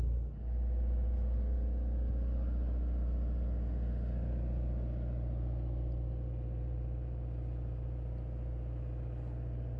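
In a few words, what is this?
boat engine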